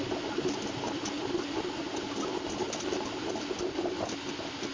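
AnkerMake M5 3D printer printing at speed: a continuous busy mechanical whirring from its fast-moving print head, with scattered light ticks.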